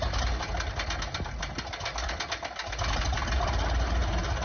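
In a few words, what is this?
aircraft engine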